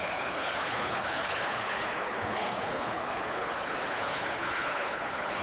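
Steady, even din of an ice hockey game in a rink, with no distinct event standing out.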